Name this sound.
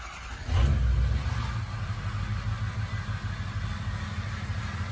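diesel engine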